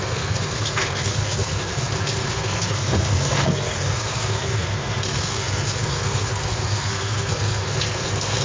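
Kitchen tap running into a stainless steel sink as hands wash something under the stream: a steady rush of water over a steady low hum.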